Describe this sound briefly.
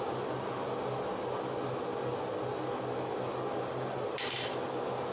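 Bakery machinery running.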